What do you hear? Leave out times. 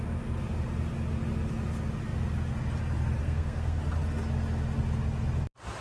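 Semi-trailer truck's engine and road noise heard from inside the cab while cruising, a steady low drone.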